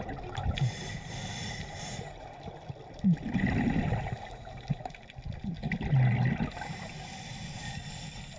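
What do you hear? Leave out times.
Scuba regulator breathing underwater.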